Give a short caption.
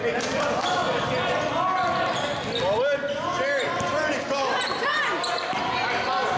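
Youth basketball game in a school gym: a basketball bouncing on the hardwood floor among the voices of players and spectators, echoing in the large hall.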